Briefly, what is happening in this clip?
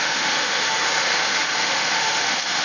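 Tecumseh small engine on a hydraulic log splitter running steadily, driving the pump while logs are split. Its note dips and shifts briefly a few times as the hydraulic ram takes the load.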